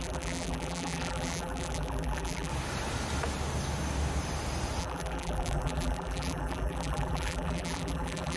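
Strong wind rumbling on the microphone over a forest background, with a faint steady high insect buzz and a single sharp tick about three and a half seconds in.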